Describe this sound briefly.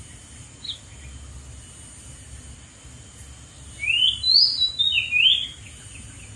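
Oriental magpie-robin singing.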